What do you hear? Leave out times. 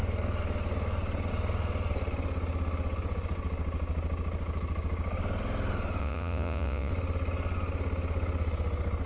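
Adventure motorcycle engine running steadily while being ridden at an easy pace over rough grass, its low drone rising and falling slightly with the throttle.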